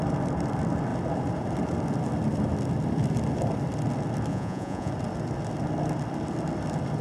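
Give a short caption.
2017 Camaro SS 1LE's 6.2-litre LT1 V8 running steadily at part throttle around 2,500 to 3,000 rpm, heard from inside the cabin, under a constant hiss of tyres on the wet track.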